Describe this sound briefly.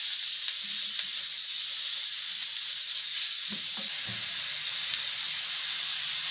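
Raw minced meat frying in oil with sliced onions in a pan.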